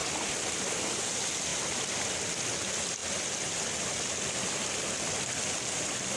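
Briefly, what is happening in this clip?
Small waterfall pouring into a rock pool in a mountain stream: a steady, even rush of falling water.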